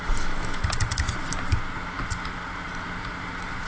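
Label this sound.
computer keyboard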